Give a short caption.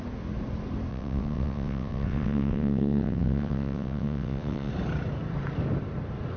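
Suzuki Burgman Street 125 EX scooter's single-cylinder engine running under way at low speed, mixed with wind and road noise.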